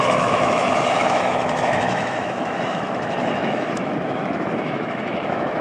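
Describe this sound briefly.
Robinson R44 helicopter's main rotor and piston engine flying by close, a steady rhythmic rotor beat.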